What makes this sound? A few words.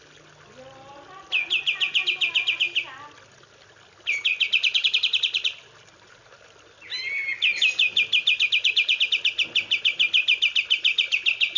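songbird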